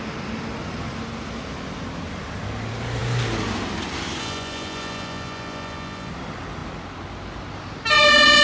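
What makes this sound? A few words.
fire engine siren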